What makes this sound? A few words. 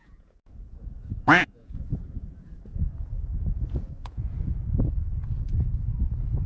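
human voice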